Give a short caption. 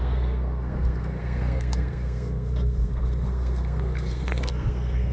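A party boat's engine running with a steady low hum, and a few light clicks over it.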